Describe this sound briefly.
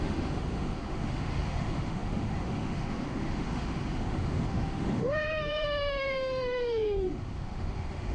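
Wind rushing over the microphone with road noise from a motorcycle riding at speed, a loud steady rush.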